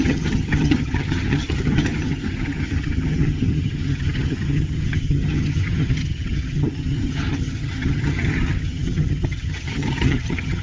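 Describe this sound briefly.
Mountain bike ridden fast down a rocky dirt trail: wind rushing over the camera microphone and tyres rolling over dirt and rock, with frequent short rattles and knocks from the bike over bumps.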